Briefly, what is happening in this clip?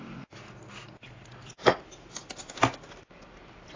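Water running from a kitchen tap into a sink in several spells.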